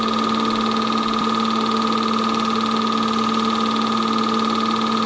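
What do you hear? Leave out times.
An 8mm film projector running: a steady, unchanging mechanical whir with a few fixed tones in it.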